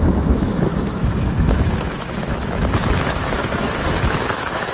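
Heavy rain pouring down in a thunderstorm, a dense steady hiss. A low rumble of thunder runs through the first couple of seconds, and the hiss of the rain grows stronger after about three seconds.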